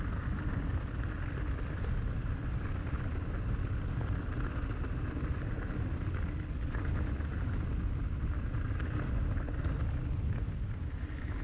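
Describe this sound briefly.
Mountain bike descending a rough trail: wind rushing over the microphone and tyres rolling, with the bike knocking and rattling over bumps.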